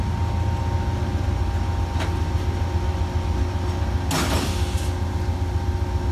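Amtrak Silver Star passenger train with Amfleet II coaches standing at the platform, running: a steady low hum with a faint whine. A click comes about two seconds in, and a short hiss about four seconds in.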